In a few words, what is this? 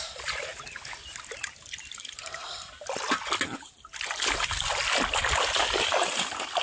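water splashing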